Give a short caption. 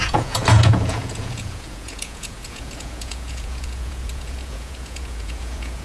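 Brass battery terminal clamps and copper pipe clinking and knocking against each other and the bench as they are handled and fitted together, in irregular clicks with short clusters of small metal taps.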